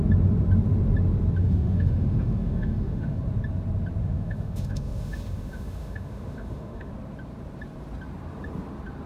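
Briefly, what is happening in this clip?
Car driving, heard from inside the cabin.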